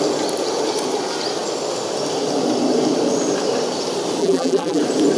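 Steady outdoor background rumble, with a few faint, short high bird chirps now and then.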